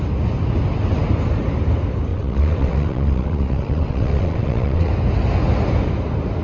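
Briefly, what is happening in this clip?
Freight train of autorack cars rolling past close by: a steady rumble and rattle of wheels on rail, with no horn or breaks.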